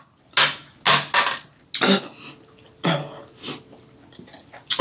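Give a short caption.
A man eating very spicy instant noodles.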